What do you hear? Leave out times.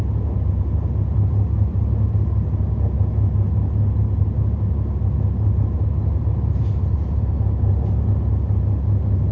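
Cummins ISL9 inline-six diesel of a NABI 40-foot transit bus running steadily, heard from inside the bus as a deep, even drone. A few short hisses come through at intervals.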